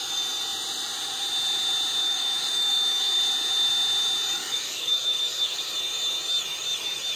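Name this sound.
gas torch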